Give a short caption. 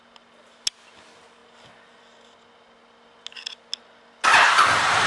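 A few light handling clicks.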